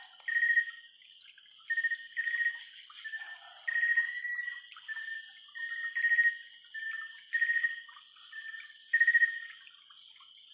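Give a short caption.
Night chorus by a river.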